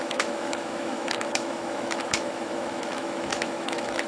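Plastic Square-1 puzzle being turned by hand: irregular light clicks and clacks as its layers rotate and its right half is flipped, over a faint steady hum.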